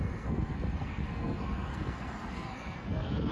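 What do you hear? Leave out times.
Jet engines of an SAS twin-engine airliner on landing approach, passing low overhead.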